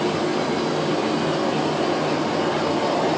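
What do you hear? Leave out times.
Two-line N/Z-fold hand towel paper machine running: a steady mechanical drone of rollers and folding gear with a low hum.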